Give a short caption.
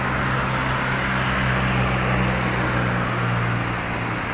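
Road traffic on a city street, with cars passing one after another, each swelling up and fading away.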